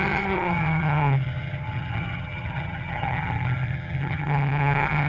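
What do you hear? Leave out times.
Go-kart engine at racing speed, heard from on board. Its pitch climbs under acceleration on the straights and drops off as the kart slows for each corner, over and over.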